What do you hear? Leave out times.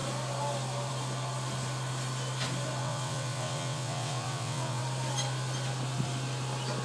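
Steady hum and hiss of dairy machinery running, with a couple of faint clicks.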